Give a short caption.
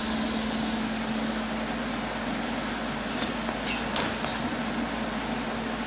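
Steady hum and hiss of a running fan or machine in a welding shop.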